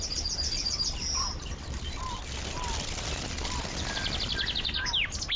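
Songbirds singing: a fast trill of evenly repeated high notes at the start and another near the end, with soft short whistles in between, over a steady low rumble.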